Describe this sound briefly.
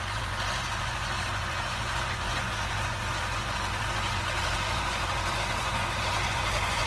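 Belarus 820 tractor's four-cylinder diesel engine running steadily under load while tilling a field.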